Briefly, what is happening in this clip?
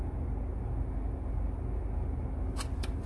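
Steady low rumble inside a car's cabin.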